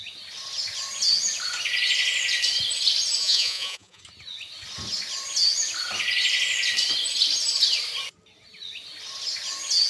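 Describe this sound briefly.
A recording of birds chirping and singing, played as a loop.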